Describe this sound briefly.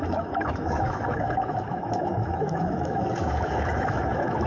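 Underwater ambience picked up by a diving camera: steady, muffled water rushing and gurgling.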